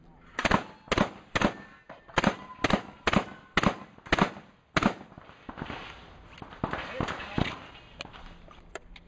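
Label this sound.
shotgun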